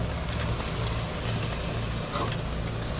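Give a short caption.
Pork chops sizzling on a gas grill's grates, a steady hiss over a low rumble, with a few light clicks of metal tongs against the grate as the chops are turned.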